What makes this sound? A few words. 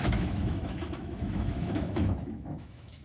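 garage door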